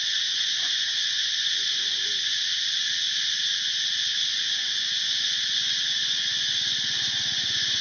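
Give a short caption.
Steady outdoor insect chorus, an unbroken high-pitched drone at an even level.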